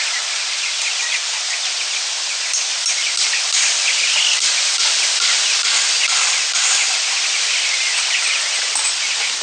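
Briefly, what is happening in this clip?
Hammer strikes while wire mesh fencing is fixed to trees: a run of quick, sharp taps.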